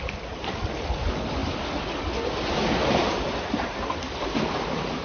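Sea waves surging and washing against a rocky shore, swelling to a peak about halfway through and then easing off.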